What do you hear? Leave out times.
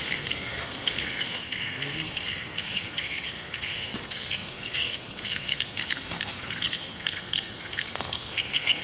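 Forest birds chirping and calling over a steady high-pitched insect drone.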